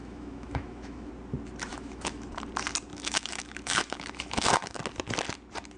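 Trading-card pack wrapper being torn open and crinkled by hand: an irregular run of sharp crackles starting about two seconds in and stopping shortly before the end.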